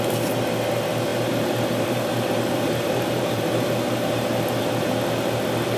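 Steady low electrical hum with even fan-like noise from the running amplifier test bench, unchanging throughout.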